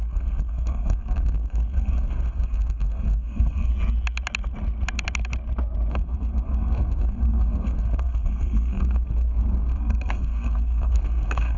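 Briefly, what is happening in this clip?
Mountain bike rolling down a dirt singletrack, picked up by a GoPro's microphone: a loud steady low rumble with frequent sharp clicks and rattles as the bike bounces over rough ground.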